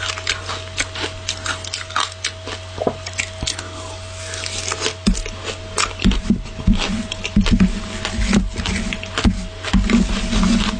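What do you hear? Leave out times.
Close-up biting and crunching of frozen matcha shaved ice in the mouth: irregular crisp crackles that come in dense clusters with quieter gaps, as mouthfuls are chewed.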